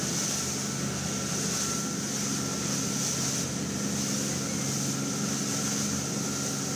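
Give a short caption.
Motorboat under way at speed: its engine drones steadily while water rushes and hisses along the hull.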